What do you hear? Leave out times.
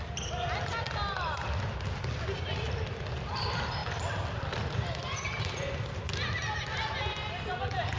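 Basketball bouncing on a wooden gym floor during play, with players' voices calling out in a large echoing hall.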